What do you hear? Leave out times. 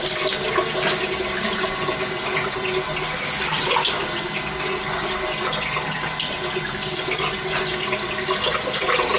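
Water running from a bathroom sink tap in a thin stream, with hands cupping it and splashing it onto the face now and then; a few louder splashes.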